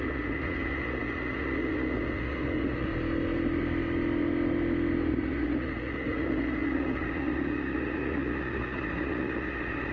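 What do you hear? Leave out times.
Honda CRF250 Rally's single-cylinder engine running under way as the motorcycle rides along a dirt trail.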